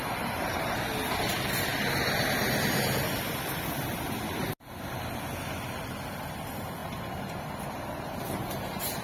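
A Scania 770 V8 truck pulling an empty low-loader trailer drives past close by, its engine and tyre noise building to a peak a few seconds in. The sound cuts off suddenly about halfway through, then more heavy-truck traffic goes by with steady engine noise.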